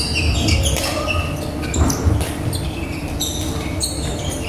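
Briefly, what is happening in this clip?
Badminton rally in a large echoing sports hall: sharp pops of rackets striking the shuttlecock, and short high squeaks of court shoes on the wooden floor.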